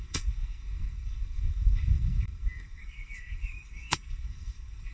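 Golf club on grass and ball, two sharp clicks: a practice swing clipping the turf about a third of a second in, then, about four seconds in, the club striking the ball for a short chip shot.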